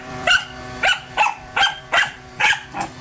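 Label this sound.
dog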